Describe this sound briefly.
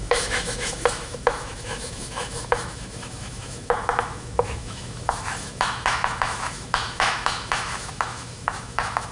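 Chalk writing on a blackboard: faint, irregular sharp taps as the chalk strikes the board, mixed with short scratchy strokes.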